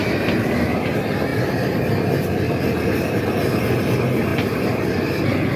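Hose-fed gas blowtorch burning steadily with a loud, even rushing noise as its flame is played over cheese to melt it.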